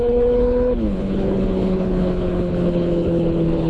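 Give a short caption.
2005 Suzuki GSX-R 1000 inline-four engine under way, heard from the rider's seat.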